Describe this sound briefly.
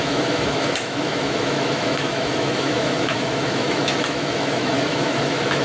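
Light, scattered clicks of a metal spoon and a wooden spoon against a frying pan as pieces of squid are moved about in tomato sauce, over a steady rushing background noise.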